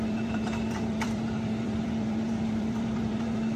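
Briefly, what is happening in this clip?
Steam-powered sawmill running with a steady, unchanging hum.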